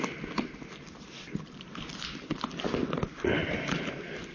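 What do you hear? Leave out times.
A three-month-old beagle puppy gnawing on a chew stick: irregular sharp crunches and clicks of teeth on the chew.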